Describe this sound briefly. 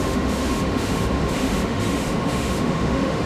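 Spray booth exhaust fan running steadily with a constant hum, overlaid by short, intermittent hisses of Spectraflame paint being sprayed onto a small die-cast car body.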